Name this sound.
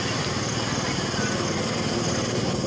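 outdoor ambience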